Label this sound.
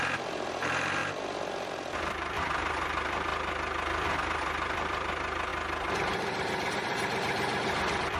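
toy motor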